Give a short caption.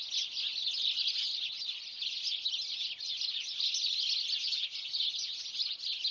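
A flock of sparrows chirping: many overlapping calls run together into a dense, unbroken chatter.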